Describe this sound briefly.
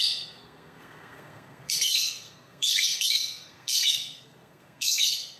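Caged lovebirds chirping: short, shrill, high-pitched calls in quick runs of several at a time.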